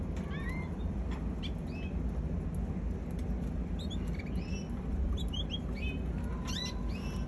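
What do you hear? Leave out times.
Canaries chirping.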